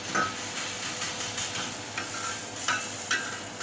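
Seekh kebabs sizzling on a hot flat griddle (tawa) as metal tongs press and turn them to dry off their water. The steady frying hiss is broken by several sharp metallic clinks of the tongs.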